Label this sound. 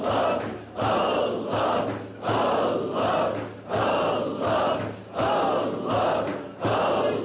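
chanting crowd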